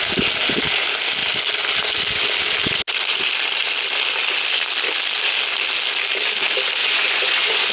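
King prawns and bacon sizzling steadily in oil in a cast iron pan over a campfire, with a few light clicks in the first three seconds. The sound cuts out for an instant about three seconds in.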